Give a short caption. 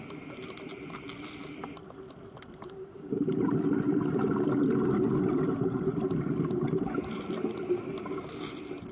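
Scuba regulator breathing heard underwater: slow breaths, each inhalation a high hiss through the regulator and each exhalation a long low rumble of bubbles.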